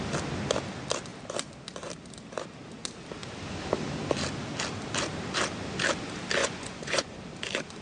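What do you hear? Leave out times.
Knife chopping scallion and other vegetables on a plastic cutting board.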